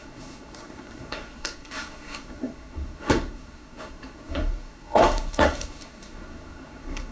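Light taps and knocks of a large panel being handled and pressed against a door, with two louder knocks about half a second apart past the middle.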